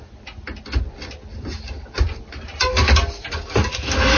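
Hands handling racket string on a stringing machine: scattered light clicks and taps as the string is woven across the string bed and against the frame, growing louder after about three seconds, then a rasping swish near the end as string is drawn through.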